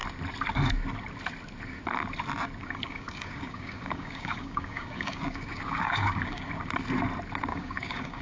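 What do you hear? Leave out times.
Paddle strokes splashing and water washing along the hull of a paddled race boat on a creek.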